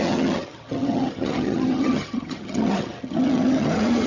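Dirt bike engine revving hard in bursts on a steep enduro climb, the revs rising and falling with the throttle. It drops away sharply about a second in, stutters on and off in the middle, then holds high and steady near the end.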